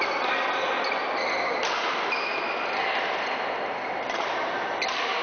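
Badminton rackets striking shuttlecocks in a large sports hall: about half a dozen sharp hits, several followed by a brief high ringing tone, over a steady reverberant hall din.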